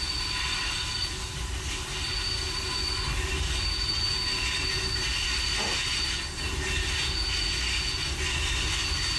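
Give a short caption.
Y1 diesel railcar running along the track, heard from the driver's cab: a steady low rumble with high-pitched wheel squeal coming and going as it takes the curves.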